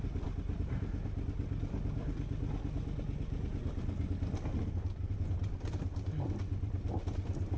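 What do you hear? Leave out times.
990 motorcycle's engine running while it is ridden.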